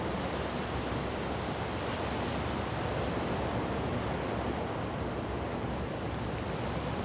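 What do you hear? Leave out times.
Small waves washing in over a flat sandy beach, a steady surf hiss that swells and fades in slow rolls.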